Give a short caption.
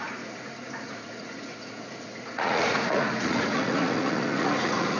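Reef aquarium sump pumps humming steadily with water moving in the sump.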